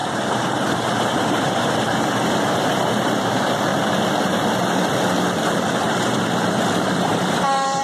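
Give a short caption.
Several outboard motors on small bass boats running steadily as the boats motor out through a lock chamber, with their wash on the water.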